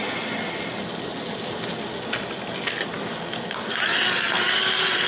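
Handheld electric roller body massager (Meditherapy Sok Sal Spin) being handled with a few light clicks. About three and a half seconds in its motor switches on with a click and runs steadily, the rollers spinning.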